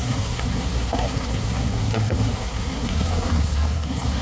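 Chili balado sauce with oyster mushrooms simmering and bubbling in a wok over a gas flame, over a steady low hum, with a few sharp ticks about two seconds in.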